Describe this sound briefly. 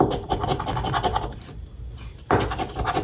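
Coin-shaped metal scratcher tool scraping the coating off a paper scratch-off lottery ticket in quick, rasping strokes.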